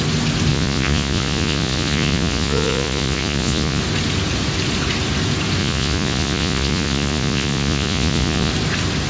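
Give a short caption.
Steady outdoor background noise: an even hiss with many faint patters over a low hum.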